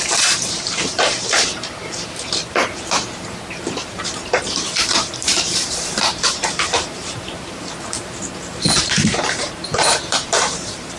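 Kittens playing among cat toys on a carpet: a string of light, irregular clicks, taps and rustles, busiest about eight and a half to ten and a half seconds in.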